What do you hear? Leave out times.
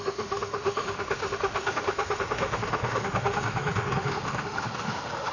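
Miniature live-steam locomotives hissing.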